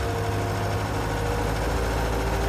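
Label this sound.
skid steer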